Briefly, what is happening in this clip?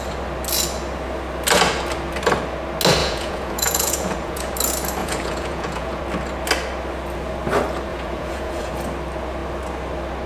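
Irregular sharp clicks and light knocks of wiring and a small hand tool being handled while a power lead is fastened to the car battery's positive terminal, over a steady low hum.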